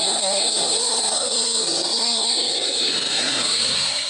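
Power drill motor running steadily under load, boring a hole through the floor for a propane gas line; it eases off just before the end.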